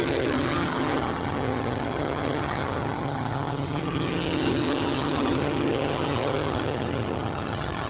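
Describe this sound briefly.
Several go-kart engines running as a pack of karts laps the circuit. The engine note swells as karts come close and fades as they move away, rising and falling several times.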